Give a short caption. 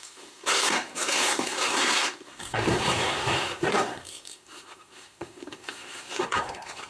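Steel socket-set cases being handled: a few sharp metal clanks.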